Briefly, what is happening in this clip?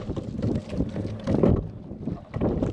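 Single racing scull being rowed steadily.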